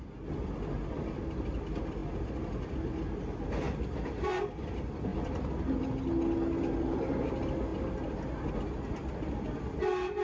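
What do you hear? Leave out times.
KAI Commuter electric multiple unit (KRL) running along the line with a steady rumble of wheels on rail.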